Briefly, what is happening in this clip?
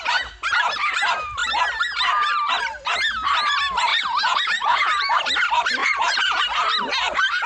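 A pack of several dogs barking and yapping at once, many voices overlapping without a break.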